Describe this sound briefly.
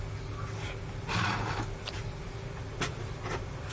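A metal spoon clicking and scraping against a plastic plate of stew.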